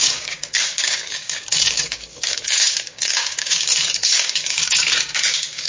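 Dry lasagna noodles being snapped into pieces by hand: a dense, continuous run of sharp cracks and crunches.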